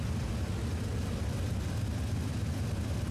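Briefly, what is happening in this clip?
Turbocharged 4.8-litre V8 in a pickup on a chassis dyno coming down off a pull.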